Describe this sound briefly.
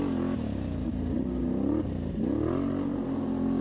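Off-road vehicle engine running under throttle, its pitch rising and falling again and again as the throttle opens and closes.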